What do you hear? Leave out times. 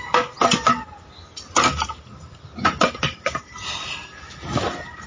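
Axe chopping firewood.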